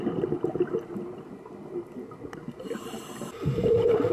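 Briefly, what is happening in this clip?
A scuba diver breathing through a regulator underwater, picked up through a camera housing.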